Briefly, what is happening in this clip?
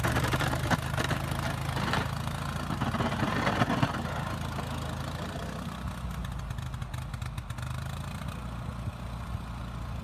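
1950 Ford 8N tractor's four-cylinder flathead engine running under load while plowing snow.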